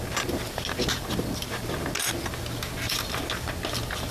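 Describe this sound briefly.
Hex key and small bolts clicking and clinking against metal as a cover plate is unbolted from a Kawasaki Vulcan S 650 and lifted off. The taps come irregularly.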